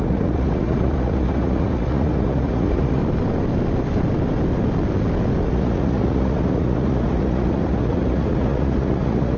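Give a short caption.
Royal Enfield Interceptor 650's parallel-twin engine running at a steady cruise, heard from the rider's seat under heavy wind rush on the microphone. The level stays even, with no revving or gear changes standing out.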